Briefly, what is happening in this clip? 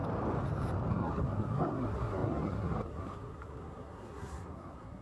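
Bajaj Pulsar NS200 motorcycle on the move, its engine and road noise mixed with wind rushing over the microphone.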